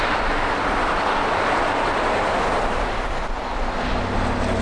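Air France Airbus A380's four Engine Alliance GP7270 turbofans running at taxi power, a steady jet rush. A low hum joins about four seconds in.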